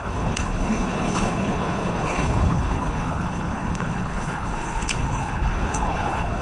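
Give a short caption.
Traffic crossing the concrete road bridge overhead.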